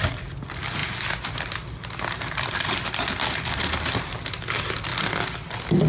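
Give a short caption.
Plastic poly-mailer bag and its packing tape crinkling and tearing as the parcel is handled and cut open with scissors, with foam padding rustling as it is pulled out. Irregular rustles with a few sharper cracks.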